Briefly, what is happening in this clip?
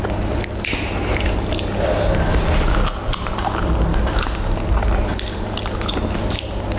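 Close-miked eating sounds: fingers squishing and tearing a whole fried chicken, with biting, chewing and many short wet smacking clicks, over a steady low hum.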